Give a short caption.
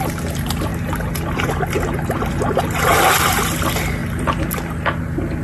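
Seawater sloshing and splashing in several separate surges, over a steady low rumble.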